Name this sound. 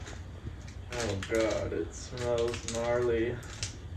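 chip packet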